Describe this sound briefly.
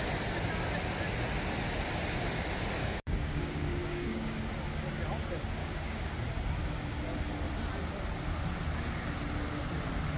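Fountain jets splashing steadily into their basins, a continuous rush of falling water, with people's voices and low city traffic underneath.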